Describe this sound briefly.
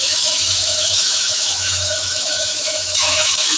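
Raw-banana and potato kofta balls deep-frying in hot mustard oil in a kadai.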